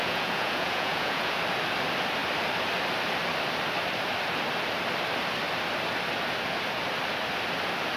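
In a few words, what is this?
rain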